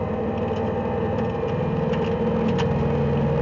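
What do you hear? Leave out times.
Race car engine heard from inside the cockpit, pulling hard at full throttle out of a corner and up a long straight, its pitch climbing and dropping back at each upshift. Occasional sharp clicks and rattles from the car's body.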